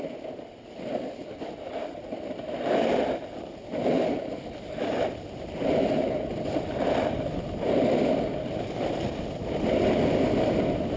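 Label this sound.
snowboard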